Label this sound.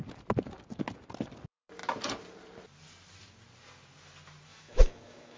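footsteps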